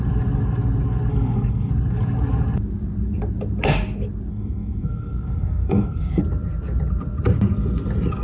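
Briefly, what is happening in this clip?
L&R Master watch-cleaning machine running its wash cycle, its motor spinning the parts basket in the cleaning solution with a steady hum.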